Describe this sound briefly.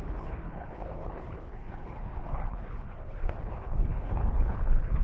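Steady drone of a distant engine, several even tones held throughout, over a low rumble.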